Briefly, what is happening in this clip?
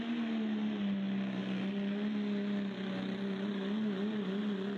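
Cummins diesel in a Chevrolet pulling truck at full throttle, dragging a weight sled, its note rising and growing louder as it comes down the track. Late in the pull the pitch wavers and sags as the load builds.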